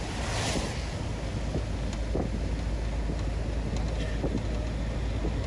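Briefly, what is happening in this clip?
Steady low rumble and rushing noise of a vehicle driving on a wet road, with wind buffeting the microphone.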